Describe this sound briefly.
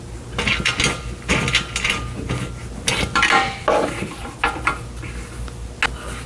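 Light-bar mounting bolts being fastened by hand with a hex key inside a metal bull-bar top bar.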